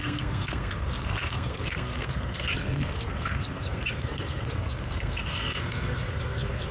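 Bare hands digging and squelching in wet mud, with irregular small wet clicks and smacks, over a steady high-pitched hiss.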